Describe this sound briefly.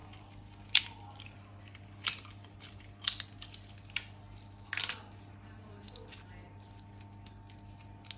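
Scissors snipping and plastic crinkling.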